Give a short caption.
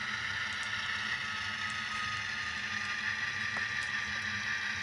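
HO-scale Kato GE AC4400CW model diesel locomotive running with its sound decoder playing diesel engine sound, over the whir of its motor and gears. A thin whine slowly drops in pitch, and scattered clicks come from the wheels crossing rail joints and turnouts.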